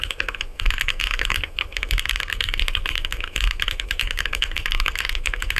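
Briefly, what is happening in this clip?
Steady fast typing on a mechanical keyboard fitted with lubed Gateron Vermilion Bird linear switches on the letter keys and a lubed JWK Cobalt Blue switch under the spacebar: a dense run of keystroke clacks, broken by a couple of brief pauses.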